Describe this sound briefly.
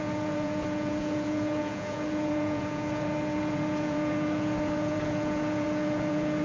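Straw bale crushing and grinding machine, a rotary tub cutter and hammer mill in one, running while it shreds straw: a loud, steady mechanical whir with a constant hum over a rushing grinding noise.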